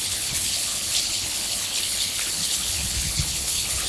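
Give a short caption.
Steady hiss of wind on the microphone inside a tunnel, with faint scattered ticks.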